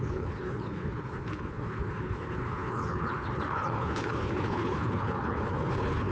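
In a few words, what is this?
road traffic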